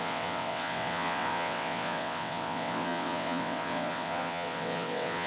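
Water jets from fire hoses spraying and splattering in a steady rush.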